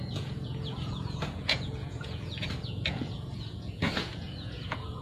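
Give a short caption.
Birds chirping over and over in short, quick, falling chirps, with a steady low hum underneath and a few sharp knocks.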